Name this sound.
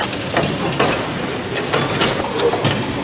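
hand file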